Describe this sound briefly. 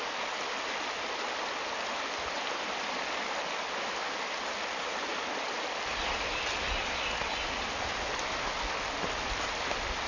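Steady rushing of a creek flowing beside the trail.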